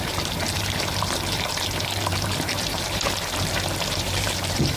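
Chop suey vegetables in thickened sauce simmering in the pan, a faint crackle and bubbling over a low steady hum, with a small knock near the end.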